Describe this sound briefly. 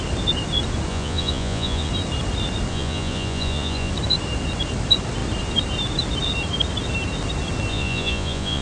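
Cassini spacecraft recording of Jupiter's radio and plasma-wave emissions, converted to sound. It is a steady, noisy hiss, strongest in the low end, with a thin high tone held steady and scattered high chirps and occasional clicks on top.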